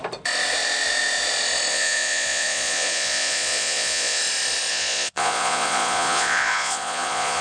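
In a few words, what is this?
chop saw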